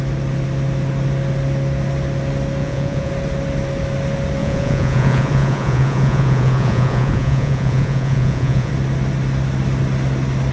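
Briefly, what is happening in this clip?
2022 Toyota GR86's 2.4-litre flat-four through an aftermarket cat-back exhaust, running at a steady engine speed with a constant drone.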